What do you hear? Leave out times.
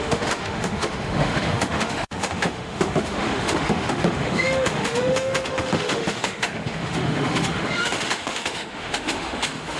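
Wooden-era passenger coaches rolling past close by, their wheels clicking and clattering over the rail joints.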